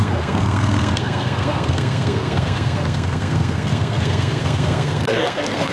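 Vintage cycle car engine running with a steady low hum, which falls away about five seconds in.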